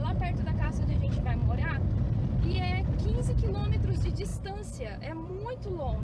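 A woman talking over the steady low rumble of a car's engine and road noise heard inside the cabin while driving; the rumble drops noticeably about four and a half seconds in.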